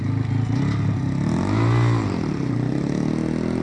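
Pit bike's small single-cylinder engine revving, its pitch climbing to a peak about two seconds in and dropping back.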